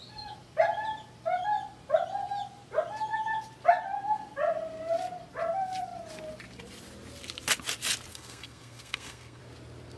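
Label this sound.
animal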